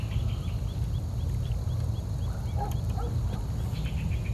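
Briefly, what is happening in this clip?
Outdoor riverbank sound.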